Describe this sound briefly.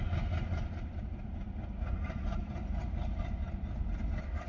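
Twin ALCO WDM3A diesel locomotives working hard up a gradient, their engine sound growing louder as they approach.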